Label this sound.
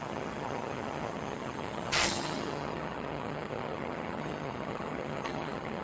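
wire rope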